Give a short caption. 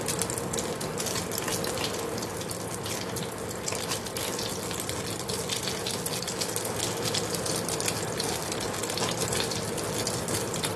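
Grated potato and carrot patties sizzling steadily in hot olive oil in a frying pan, a dense, even crackle with a faint steady hum underneath.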